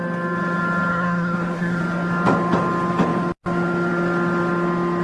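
Hydraulic power unit of a scrap metal baling press running with a steady hum, with a few faint metal clanks about halfway through; the sound cuts out for an instant just after that.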